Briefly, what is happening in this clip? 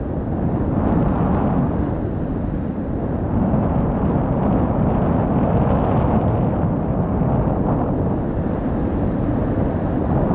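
Airflow of a paraglider in flight buffeting the camera microphone.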